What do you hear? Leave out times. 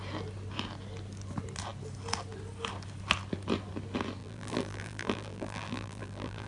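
Compressed chunks of powdered starch being crushed and crumbled between the fingers.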